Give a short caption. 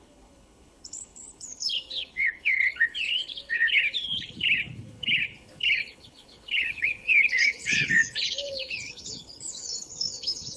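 Small birds chirping and singing: runs of quick chirps and rapid trills that come and go.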